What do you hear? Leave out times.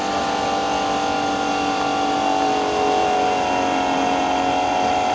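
Electric patient hoist's lifting motor running steadily, a whine of several steady tones, while it raises a person seated in a sling off a chair.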